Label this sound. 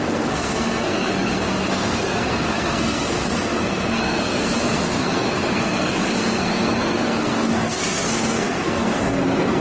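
train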